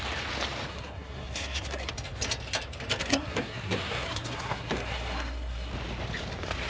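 Rustling of outdoor clothing with a run of clicks and knocks about one and a half seconds in, as a sheet-metal wood-burning tent stove is gripped and lifted out of the snow. A steady low rumble sits underneath and grows louder about halfway through.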